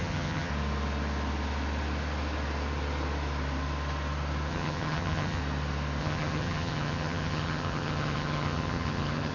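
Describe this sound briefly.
Branson 4520 tractor's diesel engine running steadily as the tractor drags a box blade over dirt.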